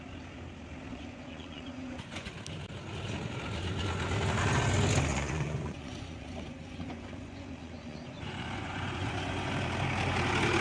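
Diesel engines of a JCB 3DX backhoe loader and a Sonalika tractor running steadily as the loaded tractor trolley moves off. The engine gets louder about halfway through and again near the end as the tractor passes close.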